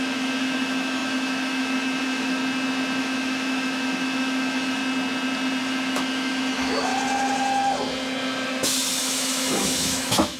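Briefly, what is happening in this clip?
CNC vertical milling center running.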